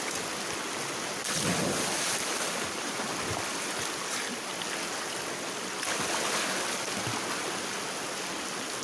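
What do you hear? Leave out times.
Stream water rushing over rocks in small rapids.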